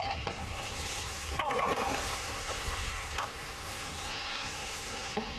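Goat-trotter broth poured from a large steel vessel into a big pot of simmering gravy: a steady splashing rush of liquid. Metal vessels clink near the start and again about one and a half seconds in.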